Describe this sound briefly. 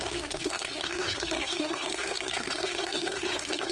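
Water falling steadily from a spout into a temple's stone water trough (sugwak), splashing without pause.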